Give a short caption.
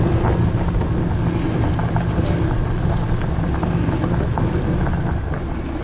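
Pot of fish soup boiling steadily on the stove, with small bubbles popping and ticking.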